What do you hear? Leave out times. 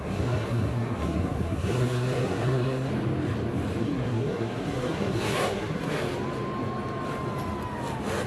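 Monster truck's supercharged V8 engine revving hard, rising and falling as the truck drives and jumps.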